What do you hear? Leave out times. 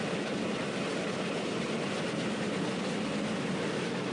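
JNR Class C62 steam locomotive train running with a steady noise, played back from a 1971 vinyl recording.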